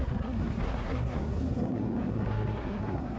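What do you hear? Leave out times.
Multirotor drone's motors and propellers whining steadily, heard from the camera on the drone itself. For the first two-thirds a loud wind rush on the microphone covers it.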